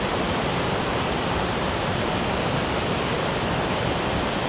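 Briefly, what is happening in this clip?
Shallow rocky forest stream rushing over boulders and small cascades: a steady, even rush of running water.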